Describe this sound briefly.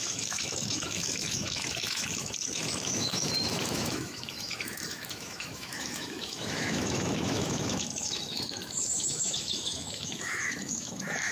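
Masala-coated whole goat head deep-frying in hot oil in an iron kadai: a steady sizzle thick with small crackles and pops.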